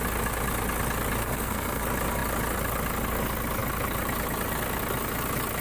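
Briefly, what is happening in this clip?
1987 Ford F800's 7.8-litre inline-six diesel idling steadily.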